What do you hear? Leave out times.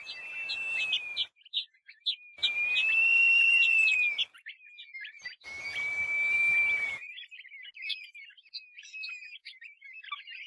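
Crested partridge (roul-roul) whistling.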